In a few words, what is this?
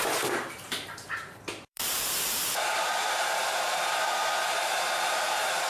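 hair dryer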